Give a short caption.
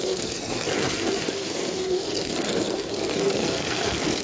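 Small vacuum cleaner running with a steady motor whine, sucking up shredded paper, foil and plastic debris that crackles and rattles through it. The clip is sped up to double speed.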